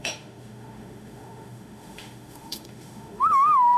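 A man whistling a single note near the end: it wavers briefly, then holds at a steady pitch. Before it come a sharp click shortly after the start and a fainter click later.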